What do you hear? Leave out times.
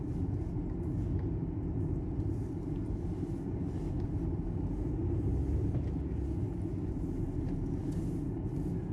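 Inside a moving car's cabin: a steady low rumble of engine and tyres on the road.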